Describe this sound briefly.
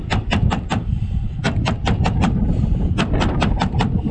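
Cold Steel SR1 tanto-point knife stabbed again and again into a car's sheet-steel bonnet: sharp metal punches in quick runs of four or five, with a short pause between runs.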